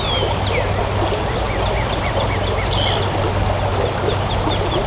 Kiefer Creek Bend, Ballwin, Missouri, USA - Kiefer Creek Bend
Evening recording at a bend in Kiefer Creek.
Missouri, United States